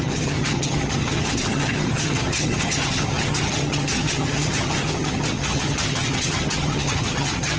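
Shopping cart rolling over a tiled floor, its wire basket rattling and its wheels clicking without letup, over a steady low hum.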